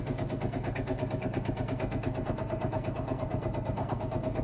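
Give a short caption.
Vintage single-cylinder diesel tractor engine running under way, with a rapid, steady thudding beat that never lets up.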